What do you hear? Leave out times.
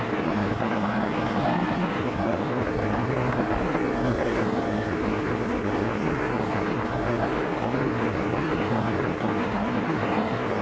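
Steady rushing wind noise on the onboard microphone of a flying quadcopter drone.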